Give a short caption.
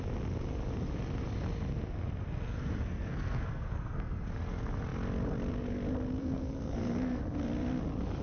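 Dirt bike engine running as the bike is ridden, its pitch rising and falling with the throttle and gear changes, under heavy wind noise on the microphone.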